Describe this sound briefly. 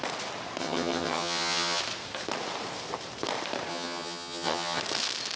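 Many fireworks and firecrackers going off, a steady run of sharp bangs and crackles.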